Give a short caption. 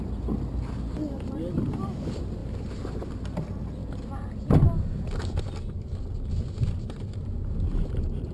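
Wind rumbling on the microphone.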